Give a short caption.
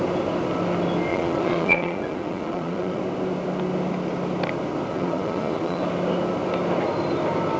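Steady low mechanical hum of machinery running.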